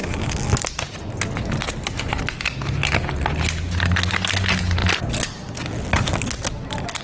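Clear plastic protective film being peeled off new iPhones: a dense run of irregular crinkling crackles and sharp snaps of the thin wrap.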